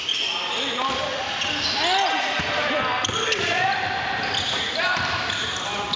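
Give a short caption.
Basketball bouncing on a hardwood gym floor during play, with players' voices calling out, all echoing in a large gym.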